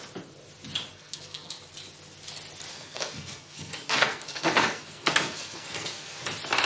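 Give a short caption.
Rustling and handling noises with scattered soft clicks and knocks, like a door or drawer being worked quietly, irregular throughout with a few louder moments.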